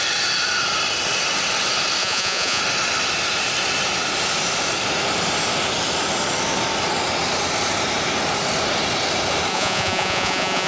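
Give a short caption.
Allegiant Airbus A319's jet engines running as the airliner taxis away from the gate, a steady loud rushing roar that holds level throughout.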